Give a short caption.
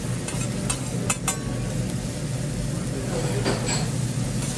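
Metal spatulas scraping and clicking against a steel teppanyaki griddle as fried rice is chopped and turned, over a steady sizzle from the hot plate.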